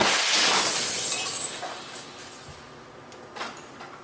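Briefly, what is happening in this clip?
Fire-extinguisher-tank solenoid-valve air cannon firing a cast lead slug into a CRT TV.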